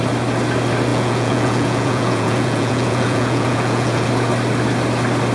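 Steady hum and even hiss of running aquarium equipment: pumps and moving water in a fishroom full of tanks.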